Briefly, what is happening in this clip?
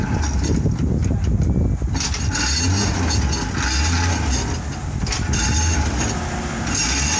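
Vintage electric freight tram (1903 Sydney freight car 24s) rolling slowly past on its overhauled motors and running gear: low rumble and hum with rattling and clicking from the wheels and trucks, growing busier as it draws alongside.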